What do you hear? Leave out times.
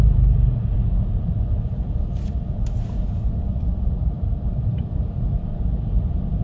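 Steady low rumble of a Chevrolet Bolt electric car driving on wet city streets in light rain, mostly tyre and road noise.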